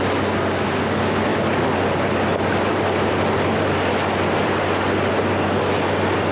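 Motorboat engine running steadily under way with a low hum, with wind and the rush of choppy water over it.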